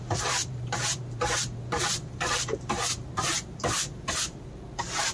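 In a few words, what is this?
broom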